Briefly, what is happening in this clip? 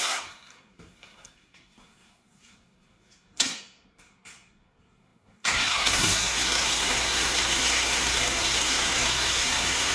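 A few scattered knocks and clicks.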